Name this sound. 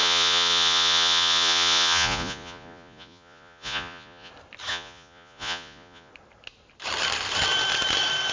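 power drill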